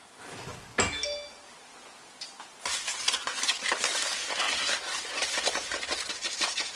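A single metallic clink with a short ringing tone about half a second in, then a plastic zip-top bag of flour crinkling and rustling steadily as it is picked up and opened.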